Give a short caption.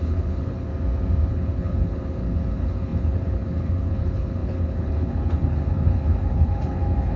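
Train running, heard from inside the driver's cab: a steady low rumble from the running gear.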